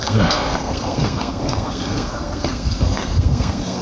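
Footsteps on stone paving: a faint, uneven series of light taps and low thuds.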